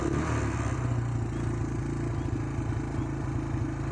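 1985 Suzuki QuadSport 230's single-cylinder four-stroke engine running steadily at a raised idle, turned up so the headlight burns as bright as it can.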